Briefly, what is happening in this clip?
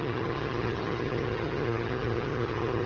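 Heavy diesel engines of road-paving machinery running steadily: a dump truck tipping asphalt into an asphalt paver's hopper. The machines give a constant low hum.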